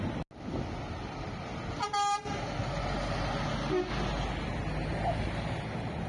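Lorry horn giving one short toot about one and a half seconds in, as an articulated lorry pulls past close by with its diesel engine running as a steady low rumble. The sound drops out for an instant near the start.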